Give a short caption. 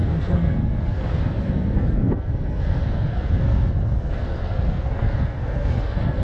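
Steady wind noise on the microphone at racing speed, over the rumble of inline skate wheels rolling on asphalt.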